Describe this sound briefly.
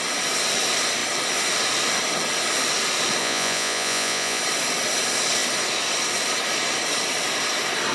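Handheld gas blowtorch burning with a steady hiss as its flame heats a 5 mm thick steel angle bar so that it can be bent.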